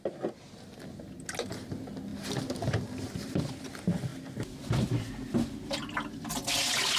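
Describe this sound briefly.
Plastic clicks and knocks as a dehumidifier's water tank is pulled out and handled.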